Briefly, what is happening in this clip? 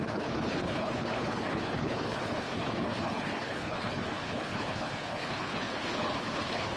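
Steady wind buffeting the microphone over river water, with the low, steady hum of a small workboat's engine running as it holds against the mooring pontoon. A few brief knocks.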